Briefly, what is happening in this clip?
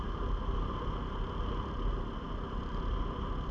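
ATV engine and drivetrain running at a steady cruising speed, with a steady high-pitched whine over the engine's rumble.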